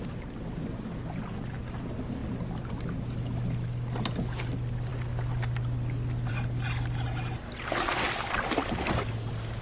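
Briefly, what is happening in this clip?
Kayak on open water: a steady low rumble of water and wind, with a steady low hum that drops out briefly.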